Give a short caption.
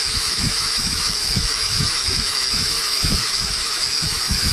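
Conventional fishing reel being cranked by hand.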